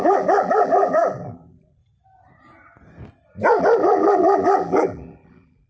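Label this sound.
dog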